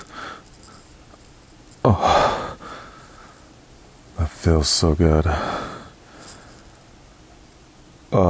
Sound effects > Other
Deep voice man masturbates
Deep voice man touches himself until he orgasms.